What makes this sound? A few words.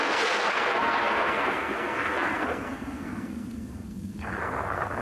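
thunder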